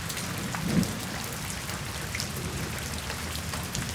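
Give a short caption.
Steady rain pattering, with fine drop ticks.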